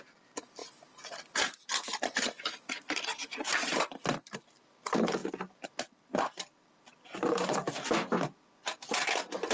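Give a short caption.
Plastic shrink-wrap and wrapper crinkling and tearing in bursts.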